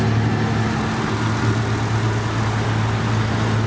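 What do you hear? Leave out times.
Heavy diesel road-building machinery running steadily: a constant low engine hum that holds the same pitch throughout, with scattered light clicks and clatter over it.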